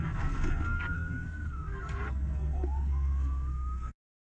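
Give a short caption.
Fire engine siren wailing.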